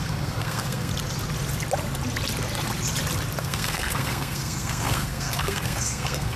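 Pond water splashing and lapping as macaques swim and wade through it, with scattered small splashes and drips and one sharper splash about one and a half seconds in, over a steady low rumble.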